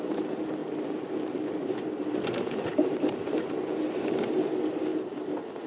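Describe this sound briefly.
Inside a moving shuttle bus.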